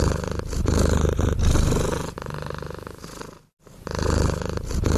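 Domestic cat purring in a close, rhythmic rumble that swells and eases in phases. The same stretch of purring stops briefly about three and a half seconds in and then plays again.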